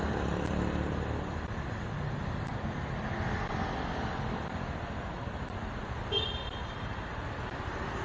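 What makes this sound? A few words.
traffic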